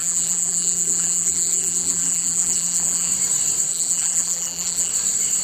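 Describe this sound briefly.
Night insect chorus, crickets trilling: a steady high-pitched trill with faster pulsing calls just below it, over a low, uneven background.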